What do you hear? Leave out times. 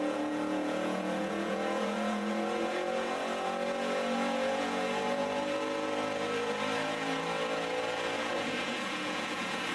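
Holden VZ Commodore's cammed L76 6.0-litre V8, breathing through extractors and a twin 3-inch exhaust, making full-throttle pulls on a chassis dynamometer.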